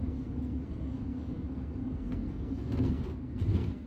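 City bus heard from inside while moving: a steady engine and road rumble with a low hum, and a few knocks and rattles, the loudest about three seconds in.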